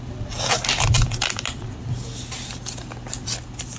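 Pokémon trading cards being handled and set down on a table: a cluster of crisp clicks and rustles with a soft thump about a second in, then a few faint ticks over a low steady hum.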